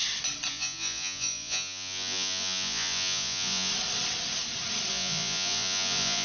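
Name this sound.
griddle cooking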